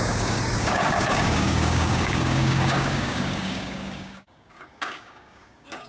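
A motor vehicle engine running on the street with a steady low hum, cutting off abruptly about four seconds in. After it come a few light knocks and rattles from an aluminium ladder being handled.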